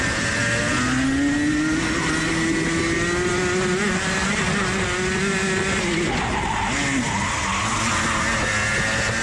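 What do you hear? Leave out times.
Rotax Junior Max Evo kart's 125cc two-stroke single at speed on track, heard from onboard. The revs climb slowly along the straights and fall back for the corners.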